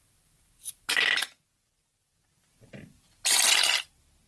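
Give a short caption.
Slime being squeezed out through the neck of a balloon into a plastic bowl: three loud squirts, each a rapid crackle of small pops.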